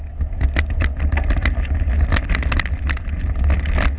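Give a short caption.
Riding noise from a camera mounted on a bicycle on a rough dirt track: a steady low rumble of wind and road vibration, with frequent clicks and rattles as the bike jolts over the bumpy ground.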